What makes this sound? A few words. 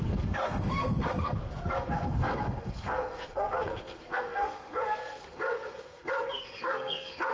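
dog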